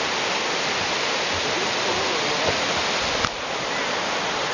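Steady rushing of a river's rapids below a footbridge, an even hiss throughout. A single sharp knock sounds about three and a half seconds in.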